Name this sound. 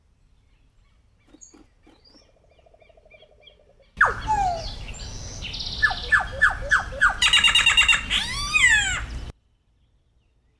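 cacique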